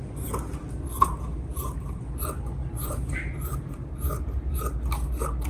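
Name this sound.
scissors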